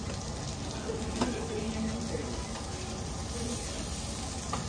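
Slices of beef sizzling steadily on a tabletop Korean barbecue grill plate, with a sharp clink about one and a half seconds in and a lighter one near the end.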